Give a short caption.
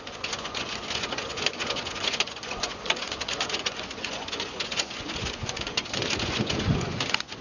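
Rain falling steadily in a rainstorm, with a dense patter of drops ticking on nearby surfaces.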